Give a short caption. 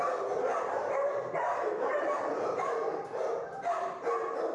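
Many shelter dogs barking and yipping over one another without a pause.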